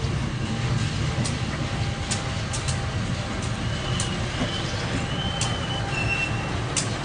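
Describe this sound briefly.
Train running slowly along the tracks.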